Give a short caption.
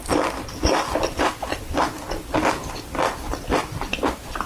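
Close-miked eating sounds: a few slurps of cream-sauced spaghetti early on.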